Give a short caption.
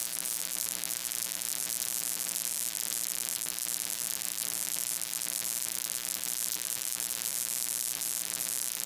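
Steady electrical hum with a buzz of many evenly spaced overtones and a high hiss, unchanging in level.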